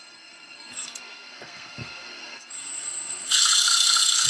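Cordless drill/driver spinning up to drive a screw into a plastic pulley mount on a kayak deck: a steady motor whine starts about three and a half seconds in, after a few small handling clicks.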